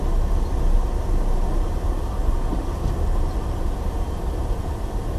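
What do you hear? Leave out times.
Steady low rumble of a car's engine and road noise heard from inside the cabin as the car moves slowly in dense traffic.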